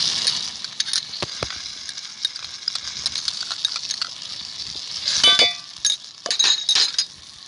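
Onion and tomato sizzling in a steel bowl over a wood fire. About halfway through there is a cluster of sharp ringing clinks as the metal ladle and spoon knock and scrape against the bowl and a glass dish.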